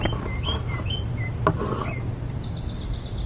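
Songbirds chirping repeatedly in short rising and falling notes, with a fast high trill near the end. A knife works through a smoked brisket on a wooden cutting board, with a single sharp knock about one and a half seconds in.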